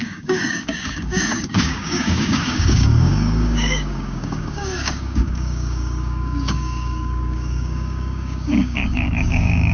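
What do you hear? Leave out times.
Film soundtrack: scattered clicks and rattles inside a car.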